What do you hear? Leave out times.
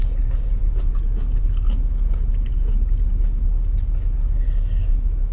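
Crunching bites and chewing of a raw red bell pepper, close to the microphone: a dense run of crisp crackles throughout, over a steady low hum.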